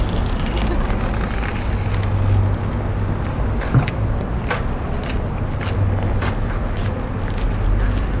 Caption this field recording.
Pedestrians and cyclists. City murmur. Piétons et cylistes. Rumeur de la ville.